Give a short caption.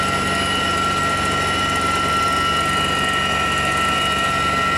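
Steady cabin noise inside a CH-53E Super Stallion heavy-lift helicopter in a hover: a dense rumble of rotors and engines with several steady high-pitched whining tones over it.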